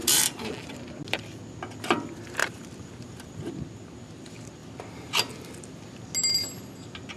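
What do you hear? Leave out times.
Combination wrench and nuts clicking against the steel of the shock absorber's lower mount as its mounting nuts are tightened.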